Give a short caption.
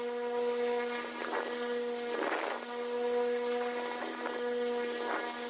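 A steady mechanical hum with a clear, unchanging pitch, with a few short rasping or scraping sounds over it.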